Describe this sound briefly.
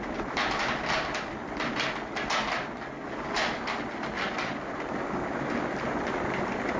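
A plastic 3x3x3 Rubik's cube being turned fast by hand during a speed-solve: its layers clicking and clacking as they snap round, in uneven bursts of quick turns with brief pauses between them.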